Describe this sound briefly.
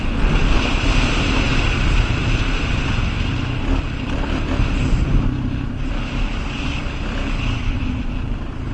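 Honda 420 ATV's single-cylinder four-stroke engine running under way on a dirt trail, with wind buffeting the microphone.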